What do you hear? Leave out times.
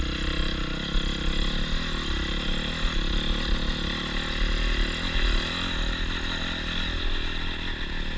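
Enduro dirt bike engine running as the bike is ridden, its pitch rising and falling several times with the throttle.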